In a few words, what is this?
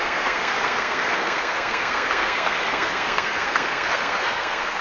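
applause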